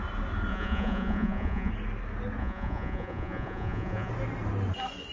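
Busy road traffic with a nearby vehicle engine running as a loud, steady low hum, which stops suddenly about four and a half seconds in.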